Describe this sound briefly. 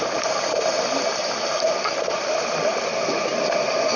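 Underwater ambience with a scuba diver breathing through a regulator.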